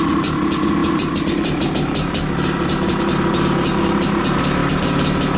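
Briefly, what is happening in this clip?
Maico 700 two-stroke single-cylinder dirt bike engine running at idle.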